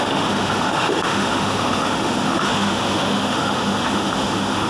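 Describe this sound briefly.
Chopped onions and green chillies bubbling gently in oil and water in a kadai, with a few soft knocks as whole boiled eggs are set into the pan.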